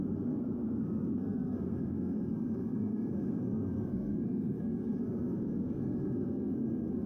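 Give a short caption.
Devil Forge propane furnace burner running, a steady low rumble, while it heats a crucible of copper to melting.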